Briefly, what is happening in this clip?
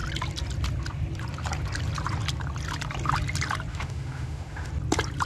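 Raw pig intestines being washed by hand in a plastic basin of water: irregular sloshing, squelching and dripping as they are squeezed and lifted out.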